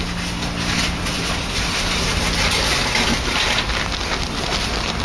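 Dwarf hamster gnawing and tugging at a cotton pajama sleeve: a fast stream of faint scratchy ticks of teeth and claws on cloth.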